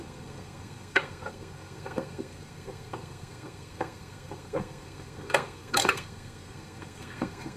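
Small hand screwdriver driving a screw into the plastic frame of a circular knitting machine: scattered, irregular clicks and ticks of metal on plastic, the two loudest about five and a half seconds in.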